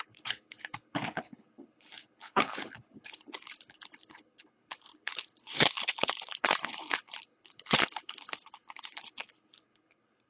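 Hands opening a 2016 Topps Five Star baseball card box and tearing open the wrapped pack inside. The wrapper gives irregular crinkling and crackling, with small clicks of cardboard.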